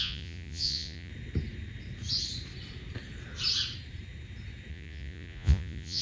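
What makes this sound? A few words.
bird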